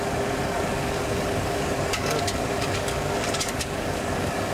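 Steady background noise on a Boeing 737 Classic flight deck: a constant rush of air with a low machinery hum. A few light clicks, as of buttons being pressed, come about two seconds in and again around three and a half seconds in.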